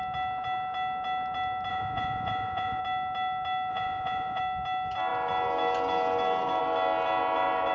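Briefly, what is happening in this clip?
Railway level-crossing warning bells ringing steadily with a regular pulse while a GO train rumbles through the station.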